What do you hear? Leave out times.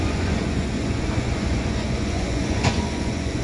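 Steady low engine rumble of vehicles or ground machinery on an airport apron.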